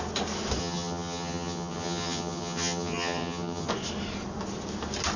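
Scattered light knocks and clicks from hands moving tools and parts, over a steady low hum.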